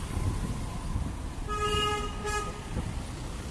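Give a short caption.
City road traffic running steadily, with vehicle horns honking.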